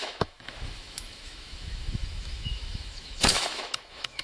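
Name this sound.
handgun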